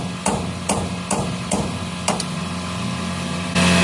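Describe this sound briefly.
Hammer blows on steel, driving at a seized king pin in a truck lift axle's steering knuckle.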